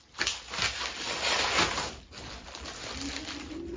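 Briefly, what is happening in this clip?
Rustling and crinkling of a padded mailer and the plastic bags inside it as they are opened and handled, coming and going with short pauses.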